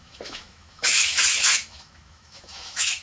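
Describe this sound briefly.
Aerosol can of penetrating oil hissing in short squirts through its straw into the cylinders of a rust-seized engine block.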